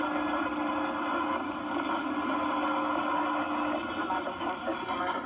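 Noisy radio reception of an emergency alert broadcast: steady static hiss with a low steady hum tone that stops about three and a half seconds in, and a voice starting to come through the static near the end.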